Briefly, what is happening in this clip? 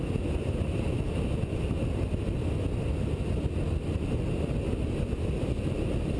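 Wind rushing and buffeting over the camera at road speed, with the steady drone of a Yamaha motorcycle's engine underneath as it cruises at an even pace.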